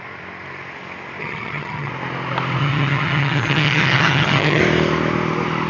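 Motor vehicles passing on the road: engine hum and tyre hiss swell to a peak about three and a half seconds in and ease off, then a second vehicle draws near at the end.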